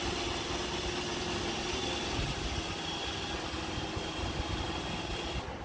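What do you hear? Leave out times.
iRobot Roomba i7 robot vacuum running as it drives back onto its charging dock.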